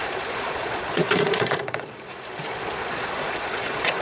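Steady river and wind noise, broken about a second in by a quick cluster of knocks and clatters from gear being handled in a canoe at the water's edge.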